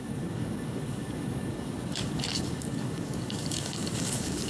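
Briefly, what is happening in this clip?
Turkey vulture scrabbling on loose gravel and tugging at a rope-and-wooden-block toy, with wing feathers rustling: scattered crunches and clicks over a steady low background rush.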